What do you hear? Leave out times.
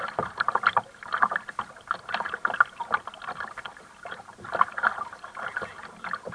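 Double-bladed kayak paddle dipping into sea water, splashing and dripping in repeated surges as the blades enter the water on alternate sides, with water lapping against the plastic sit-on-top hull.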